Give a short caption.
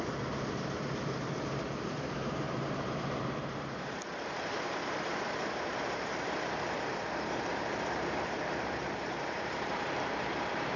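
Diesel semi-truck engines idling: a steady rumble with a low, even pulsing.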